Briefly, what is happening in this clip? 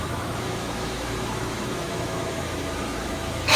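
Tobu 10030 series electric train's underfloor equipment humming steadily while the car stands.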